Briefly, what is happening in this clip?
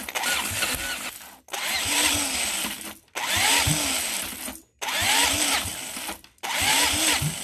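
Electric drill spinning the see-through Briggs & Stratton single-cylinder engine over by its flywheel nut.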